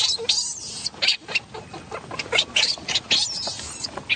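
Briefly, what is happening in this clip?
A baby macaque gives a rapid series of short, high-pitched screams and squeals. These are distress cries from an infant being refused milk by its mother.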